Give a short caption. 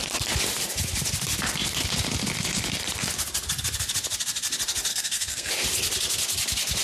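Hands rubbing and scratching fast through a man's short hair and scalp during a head massage.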